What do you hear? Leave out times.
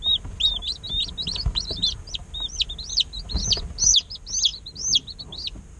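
A group of day-old chicks peeping.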